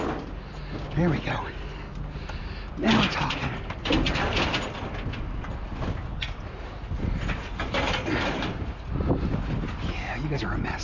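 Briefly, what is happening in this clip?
Scrap metal being unloaded by hand: sheet-metal panels and other pieces clanking and banging against each other and the truck bed as they are pulled out and dropped, a long run of knocks and clatters.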